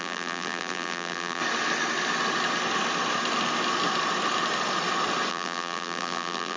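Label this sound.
rice polisher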